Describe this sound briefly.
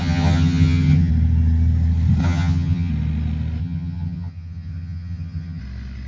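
Caterpillar tracked excavator's diesel engine working under load, with tones gliding up and down over it.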